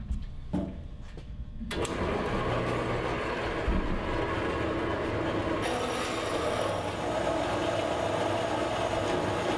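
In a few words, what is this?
bandsaw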